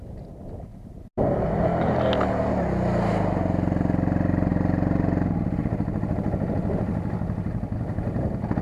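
CFMoto CF800-Z8 side-by-side buggy's V-twin engine revving hard and labouring as it drives through mud and shallow pond water, the pitch dipping and rising with the throttle. It starts abruptly about a second in, after a quieter stretch with faint voices.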